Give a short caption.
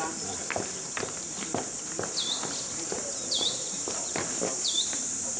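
Insects buzzing steadily at a high pitch.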